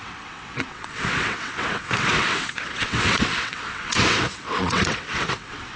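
Skis sliding and crunching over snow in a series of uneven strides, with several sharp clicks among them.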